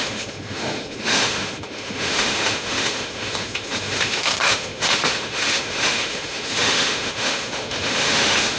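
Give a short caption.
Green maize plants rustling and crackling as ears are pulled from the stalks and their husks stripped by hand.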